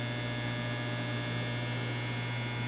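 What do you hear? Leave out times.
Steady electrical hum: a strong low tone with a ladder of fainter overtones above it and light hiss, unchanging throughout.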